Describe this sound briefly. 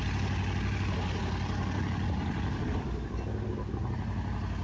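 Square-body Chevrolet pickup's engine revving in repeated surges, rising and falling, as the truck struggles through deep mud in a creek crossing and bogs down.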